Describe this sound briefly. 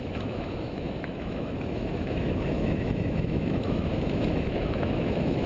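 Wind buffeting the microphone of a bike-mounted camera, with the rattle and tyre roar of a mountain bike rolling fast down a loose dirt and gravel trail.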